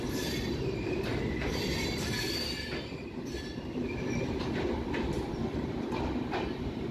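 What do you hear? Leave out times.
Passenger coaches of an arriving express train rolling past along the platform. Steady rumble of the wheels, with short high-pitched wheel squeals coming and going and irregular clacks over the rail joints.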